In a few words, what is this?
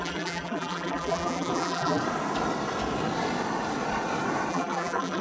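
engine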